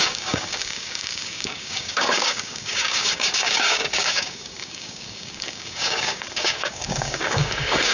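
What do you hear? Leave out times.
Disposable aluminium foil tray crinkling and scraping as it is handled, in a few sharp bursts.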